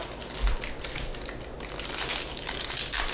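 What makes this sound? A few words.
card wrapper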